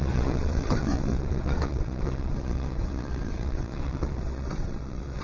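Steam railway station ambience around a narrow-gauge steam locomotive: a steady low rumble with scattered light clanks and faint voices, slowly fading.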